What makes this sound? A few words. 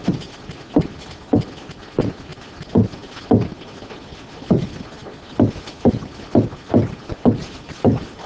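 taps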